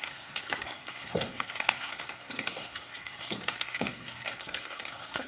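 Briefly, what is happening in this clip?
Food frying in hot oil, a steady sizzle with many small crackles and pops, while a wooden spoon scrapes and turns cooked white rice in a nonstick pan.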